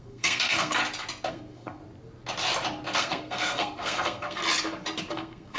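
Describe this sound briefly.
Socket ratchet and wrench working a nut and bolt on a sheet-steel housing: rapid metallic ratchet clicking with light clinks of the tools.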